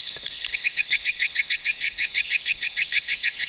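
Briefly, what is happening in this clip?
Recorded swiftlet calls.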